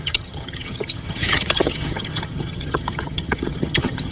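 Scattered, irregular crisp crackles and crunches of raw cabbage leaves and singju salad being handled and eaten.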